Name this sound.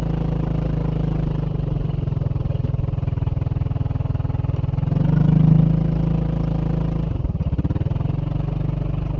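motorcycle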